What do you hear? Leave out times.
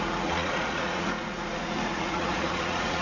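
Allis-Chalmers 185 tractor's six-cylinder diesel engine running steadily as the tractor moves.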